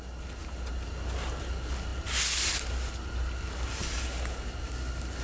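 Steady low rumble of wind-like noise on the microphone, with two short hisses, one about two and a half seconds in and one near the end.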